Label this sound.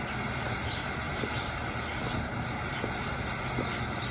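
torch lighter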